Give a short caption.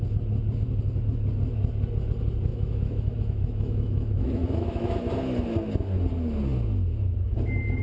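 Snowmobile engine running at idle with a steady low rumble.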